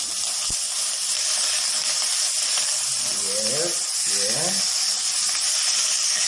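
Minced-meat burger patty sizzling in hot oil in a stainless steel pan, a steady frying hiss as its first side browns.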